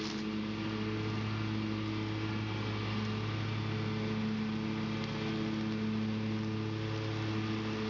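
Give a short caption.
John Deere Z-Trak zero-turn mower's engine running steadily at work, with its deck-mounted trimmer spinning and cutting grass and weeds, a constant hiss over the engine note.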